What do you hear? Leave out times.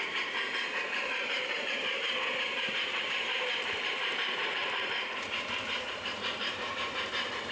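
O-gauge model Norfolk & Western Class J steam locomotive running at speed, its onboard sound system playing steam chuffing with hiss in a quick, even beat, over the running noise of the model on its track.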